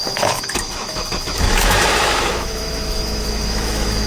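Honda car engine being started: a brief burst of starter cranking about one and a half seconds in, then the engine catches and settles into a steady idle.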